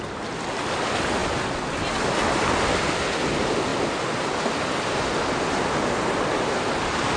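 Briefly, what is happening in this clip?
Ocean waves breaking and washing up the shore.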